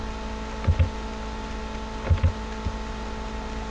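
Computer mouse clicks, heard as two pairs of short, dull taps (press and release) about a second in and again about two and a half seconds in, over a steady electrical hum.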